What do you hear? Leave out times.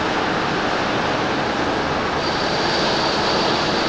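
Airbus A350-900 jet with Rolls-Royce Trent XWB engines, heard as a loud engine roar while it rolls out along the runway after landing, easing off gradually as it slows.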